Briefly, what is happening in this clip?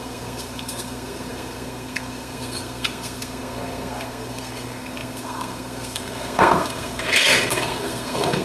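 Small clicks and taps of electrolytic capacitors and a power-supply circuit board being handled as the capacitors' leads are fitted into the board, over a faint steady hum.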